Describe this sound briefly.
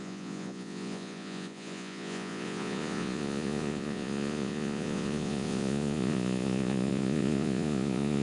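The small engine of a Jansen RD-500 hydrostatic-drive tracked mini dumper running steadily.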